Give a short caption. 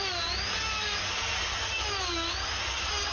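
Electric die grinder running at high speed with a carving burr grinding into wood.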